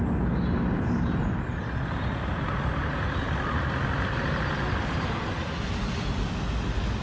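Steady low rumble of street traffic, a little louder in the middle.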